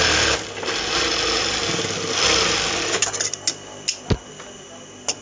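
Industrial lockstitch sewing machine stitching: a fast run that stops about half a second in, then a softer run of stitching until about three seconds in. After that come several sharp clicks and one louder knock about four seconds in as the work is handled at the machine.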